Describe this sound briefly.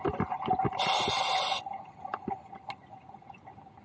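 Scuba diver breathing through a regulator underwater: a short hiss on each of four inhales, with bursts of exhaled bubbles rumbling and gurgling between them in a slow, even cycle.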